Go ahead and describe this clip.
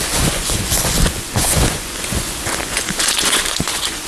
Sound effects > Other
Shirt and bandage
Shirt being lifted. bandage being touched. Shirt being pulled back down.
clothing, bandage, shirt